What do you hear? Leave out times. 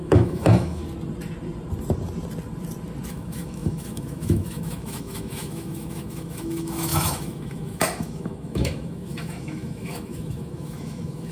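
Plastic spice shaker jars being handled over a kitchen counter.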